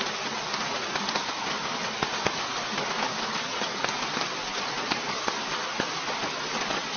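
Steady rain falling on a tarp shelter and the surrounding leaves: an even hiss scattered with many sharp ticks of single drops striking close by.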